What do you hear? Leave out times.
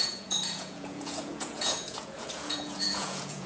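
Chopsticks and cutlery clinking against ceramic bowls and plates while people eat, with many sharp, lightly ringing clinks scattered irregularly throughout.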